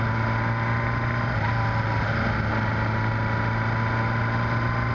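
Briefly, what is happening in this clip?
1978 Honda GoldWing GL1000's flat-four engine running steadily while the bike is ridden along the road, its note dipping and recovering slightly a few times as the speed changes.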